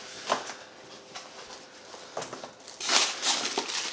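A few soft handling clicks and rustles, then about three seconds in a short burst of crinkling from plastic packaging being handled.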